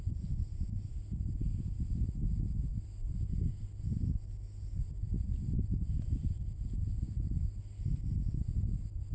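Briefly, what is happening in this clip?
Low, irregular rustling and bumping of hands working yarn and a crochet hook close to the microphone, over a steady faint high whine.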